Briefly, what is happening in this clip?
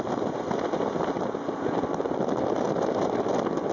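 Steady rush of wind over the microphone mixed with the engine of a rigid inflatable boat running at speed over open water, with a few brief knocks.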